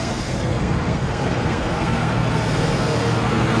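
Street traffic below, with a heavy vehicle passing: a steady engine and road noise that swells gradually.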